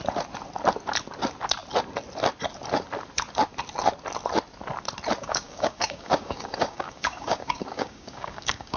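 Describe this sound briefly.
Close-miked chewing of kimchi and rice.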